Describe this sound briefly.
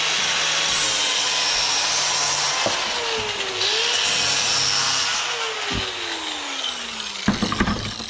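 Electric angle grinder grinding metal.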